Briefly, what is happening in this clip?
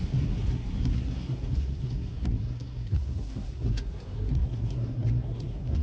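Car interior noise while driving on wet roads in the rain: a steady low rumble of engine and tyres heard from inside the cabin, with occasional sharp ticks.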